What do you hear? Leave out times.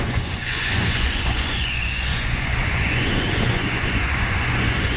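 Freefall wind rushing loudly and steadily over a skydiver's helmet-mounted camera microphone.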